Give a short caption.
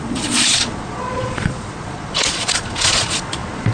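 Baking parchment on a metal tray rustling in several short bursts as hands set shaped bread dough down on it.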